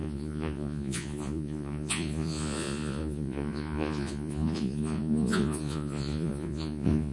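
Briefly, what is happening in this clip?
Close-up chewing of a mouthful of rice and buffalo meat curry, with scattered wet mouth clicks and the soft squish of fingers mixing rice and curry on a plate. A steady low hum runs underneath.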